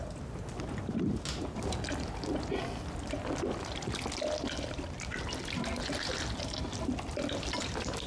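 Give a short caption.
A man gulping and slurping liquid from a drinking horn in long, irregular swallows, with liquid dribbling.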